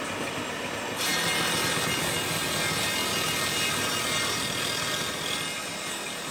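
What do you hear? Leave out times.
Table saw running.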